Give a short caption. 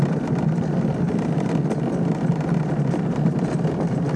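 Luge cart rolling downhill on a concrete track: a steady, loud rumble and rattle from its wheels and frame, with small clicks from bumps in the surface.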